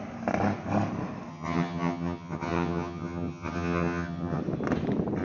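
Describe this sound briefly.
International truck's engine heard from inside the cab as the truck drives off.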